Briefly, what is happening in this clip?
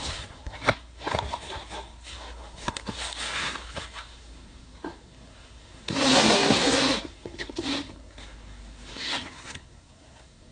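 Close-miked handling of a camera's presentation box and packaging: rubbing, scraping and small clicks and taps.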